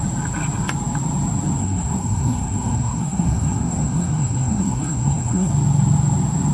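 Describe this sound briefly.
Outdoor ambience: a steady low rumble under a continuous high insect drone.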